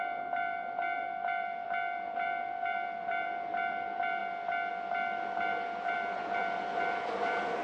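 Japanese level-crossing warning bell ringing in an even rhythm of about two strokes a second, while a Hankyu 6000 series electric train approaches; the train's running noise grows louder over the last few seconds until it drowns the bell, then cuts off suddenly.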